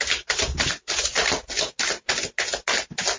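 A deck of tarot cards being shuffled by hand: a fast, uneven run of papery slaps and flicks, about four to five a second.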